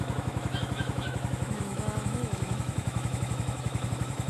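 Motorcycle engine idling: a steady, rapid low putter.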